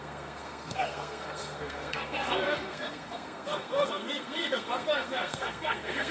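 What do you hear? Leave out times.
Football players shouting to each other across the pitch.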